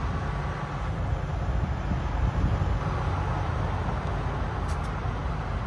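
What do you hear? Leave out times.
Heavy diesel engine of an International LoneStar semi truck idling steadily, a constant low rumble.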